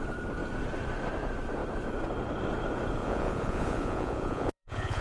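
Bajaj Dominar 400's single-cylinder engine running steadily while riding along a road. The sound cuts off sharply for a moment about four and a half seconds in.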